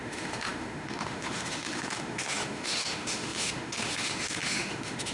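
Paper banknotes rustling and flicking as a small stack of one-dollar bills is handled and tucked into a cash envelope: a scatter of short, crisp crackles and snaps.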